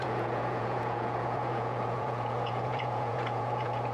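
Steady low hum with an even background hiss, and a few faint small clicks over it.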